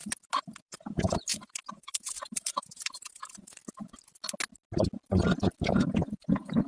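Scattered light clicks and rattles of small pieces of waste plastic being dropped and handled at the feed of a homemade filament extruder. The clicks come irregularly and grow denser about five seconds in.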